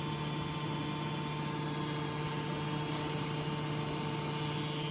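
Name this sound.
hydraulic pump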